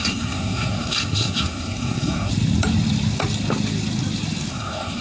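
Cleaver chopping a large fish into pieces: a handful of sharp chops, the two loudest about half a second apart around two and a half seconds in, over a faint steady hiss.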